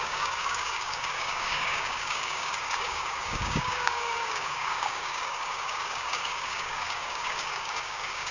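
Steady outdoor background hiss with scattered faint ticks, and a brief low rumble with a faint gliding tone about three and a half seconds in.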